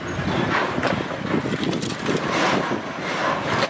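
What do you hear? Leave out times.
Pieces of split firewood knocking and clattering against each other, one after another, as they are pulled off a woodpile by hand and thrown aside, over a steady background noise.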